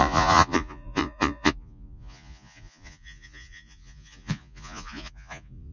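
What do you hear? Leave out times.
Handling noises of food and a metal serving platter.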